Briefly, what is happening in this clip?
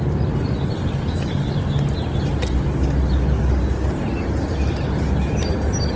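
Outdoor ambience.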